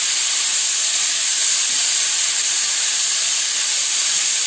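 Chicken, green beans and bacon sizzling steadily in sauce in a hot nonstick frying pan: an even, constant hiss.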